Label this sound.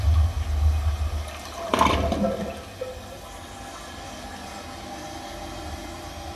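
toilet flush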